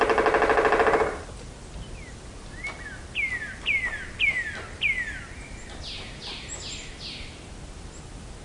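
A short, rapid rattle lasting about a second and a half, then a songbird singing: four quick falling whistled notes, followed by a few higher notes.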